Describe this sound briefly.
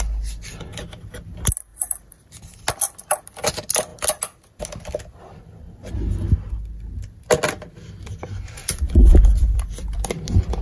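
Handling clicks of a Nikon D70 camera body and a Vivitar Series 1 28-105mm zoom lens being mounted and operated.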